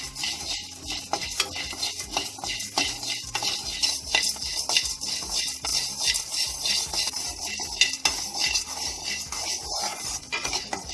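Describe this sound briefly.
Roasted split chickpeas (pottukadalai) dry-roasting in a metal kadai, stirred with a spatula that scrapes the pan, so the dry grains rattle and clatter in a steady run of small clicks and scrapes.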